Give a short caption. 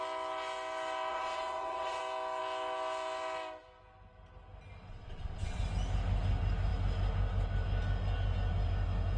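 Diesel freight locomotive's Nathan K3LA multi-chime air horn sounding for the grade crossing: a long blast, a short one.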